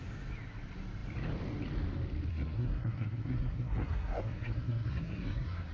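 Airflow buffeting an action camera's microphone in flight under a paraglider, a steady deep rumble, with a brief faint falling whistle about four seconds in.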